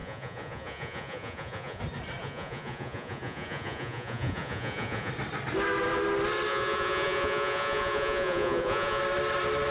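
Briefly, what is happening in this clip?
Aberdeen & Rockfish No. 40 steam locomotive drawing closer.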